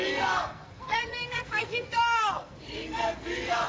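A group of protesters shouting a slogan in unison, chanting it over and over in loud shouted phrases.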